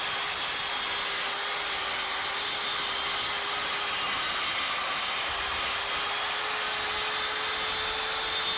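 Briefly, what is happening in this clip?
Challenge Xtreme sliding mitre saw running under load, its circular blade slowly cutting through a solid wooden electric guitar body: a loud, steady motor whine over grinding wood noise.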